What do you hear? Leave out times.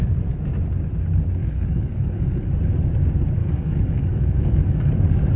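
Car driving on an unpaved, rutted dirt road, heard from inside the cabin: a steady low rumble of engine and tyres on the rough surface.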